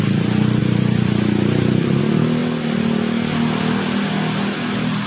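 A motor vehicle's engine comes in suddenly about a third of half a second in and runs loud at a fairly steady pitch, dipping slightly a couple of seconds later. Under it is the steady rush of a small rock waterfall splashing into a pond.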